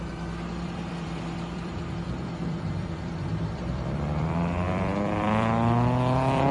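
Lamborghini Gallardo's V10 engine idling, then revving with a steadily rising pitch and growing louder from about three and a half seconds in, before it cuts off suddenly near the end.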